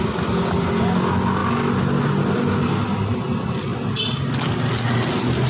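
A motor vehicle engine running steadily, a low even hum, with a short light tap about four seconds in.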